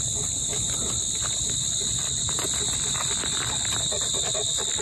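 Steady high-pitched drone of insects, with a large dog panting and its paws scuffing lightly over gravel as it walks.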